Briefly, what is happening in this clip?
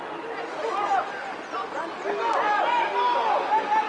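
Several voices shouting and calling over one another on a football pitch, with no single clear speaker.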